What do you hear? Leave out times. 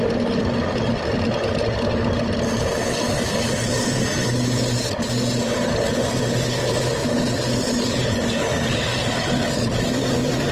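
Turning chisel cutting a spinning maple block on an old Craftsman wood lathe.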